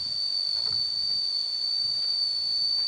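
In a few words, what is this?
insect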